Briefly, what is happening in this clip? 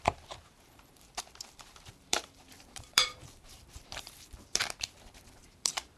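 Two metal forks cutting and folding sticky scone dough in a glass mixing bowl.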